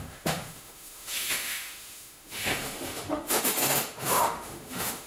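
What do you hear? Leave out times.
Rummaging and handling things at a kitchen counter.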